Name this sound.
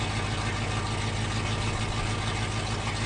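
truck engine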